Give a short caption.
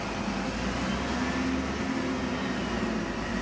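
Double-decker bus engine running as the bus drives past and pulls away, its note rising and falling several times, over steady street traffic noise.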